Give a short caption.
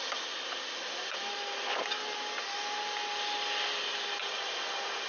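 Wooden parts being handled and set down on a wooden workbench.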